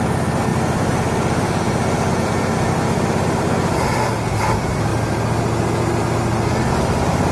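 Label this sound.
truck engine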